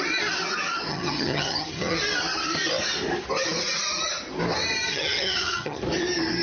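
A pen of pigs squealing and grunting loudly and without a break, a noisy clamour of hungry pigs as their feed is poured into the trough.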